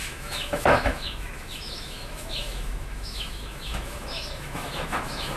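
A single sharp knock about half a second in, from a hand against a plastic mixing bowl of dough, then faint high bird chirps repeating every fraction of a second.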